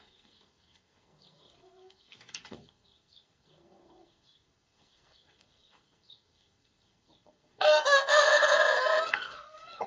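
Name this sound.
rooster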